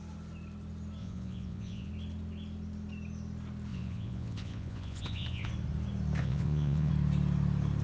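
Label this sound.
engine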